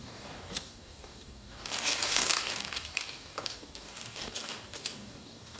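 Paper burger wrapper crinkling as it is handled. The crinkling is loudest for about a second starting around two seconds in, then goes on as small scattered rustles and clicks.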